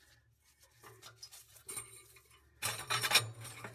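Perforated metal secondary-air tubes of a wood stove clinking and scraping against the firebox's metal channel as they are lifted toward their mounting holes. Scattered light clicks at first, then a louder, busier clatter from about three seconds in.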